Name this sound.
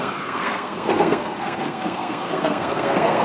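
vehicle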